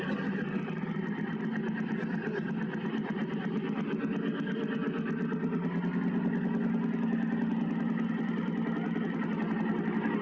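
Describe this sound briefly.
A fishing trawler's engine running steadily: a low, even drone that does not change in pitch.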